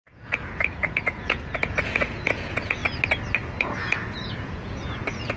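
A hen and her chicks calling: a run of short, sharp calls about three a second for the first four seconds, then thin, high, falling chick peeps.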